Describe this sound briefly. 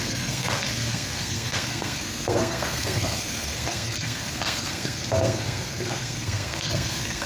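Sliced onions, chillies and curry leaves sizzling in oil in a wok, with a spatula stirring and scraping against the pan in short, irregular strokes as turmeric powder is mixed in.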